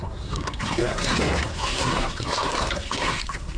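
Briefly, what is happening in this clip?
Small waves lapping and splashing against the hull of a small fishing boat drifting at sea, in uneven surges.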